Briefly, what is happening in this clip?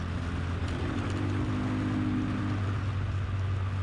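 ATV engine running under way, its pitch rising and falling with the throttle, over a steady hiss of wind and terrain.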